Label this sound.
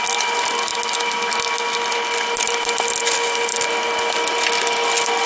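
plastic parts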